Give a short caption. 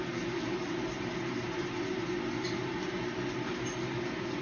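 Steady hum of a commercial kitchen's ventilation, most likely the exhaust hood fan running over the stove, constant in level with no clear breaks.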